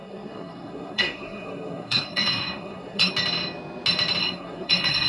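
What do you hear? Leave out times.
A hammer striking a steel anvil about twenty times in two runs with a short pause between, each blow ringing with a clear high tone. Underneath, the forge runs with a steady low roar.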